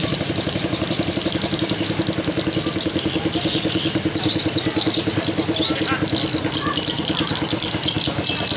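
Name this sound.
boat engine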